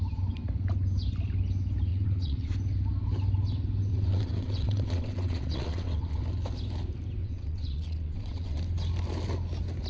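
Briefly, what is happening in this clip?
Birds chirping in short, repeated falling calls over a steady low rumble.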